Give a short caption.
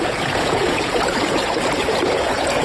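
Shallow creek water rushing and trickling over rocks, steady throughout.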